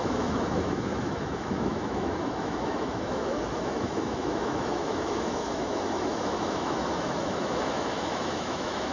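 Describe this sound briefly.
Super Air Jet Airbus A320's jet engines spooling up to takeoff thrust.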